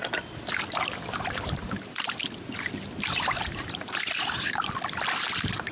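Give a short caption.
Hands and rubber wading boots splashing and sloshing in shallow seawater, in short irregular splashes throughout.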